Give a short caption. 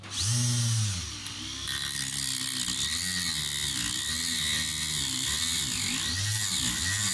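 Handheld rotary motor tool with a cut-off disc cutting through the thick sprue gate of a clear plastic canopy part.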